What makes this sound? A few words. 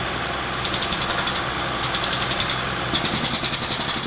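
engine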